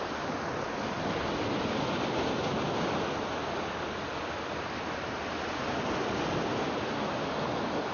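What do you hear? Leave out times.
Ocean waves breaking and washing onto the shore.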